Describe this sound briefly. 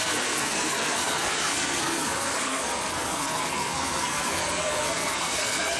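Steady, loud rushing noise from a phone video of a burning hospital elevator, the fire scene's din picked up by the phone's microphone.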